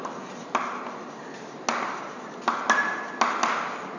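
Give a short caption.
Chalk writing on a chalkboard.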